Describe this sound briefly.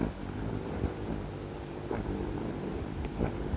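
Wings of several hummingbirds humming as they hover and dart around a nectar feeder.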